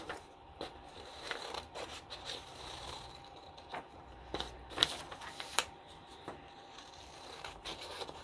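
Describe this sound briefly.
Scissors cutting a sheet of paper: quiet, irregular snips with rustling of the paper as it is turned.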